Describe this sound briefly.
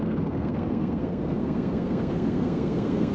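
Air rushing past a camera on a glider during its winch launch and climb.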